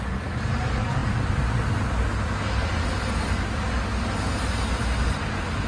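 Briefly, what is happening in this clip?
Steady low rumbling background noise with no distinct knocks or events; the fine brush work makes no sound of its own that can be picked out.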